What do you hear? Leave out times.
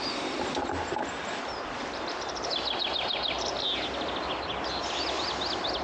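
A small songbird singing rapid runs of high repeated chirps over a steady background hiss.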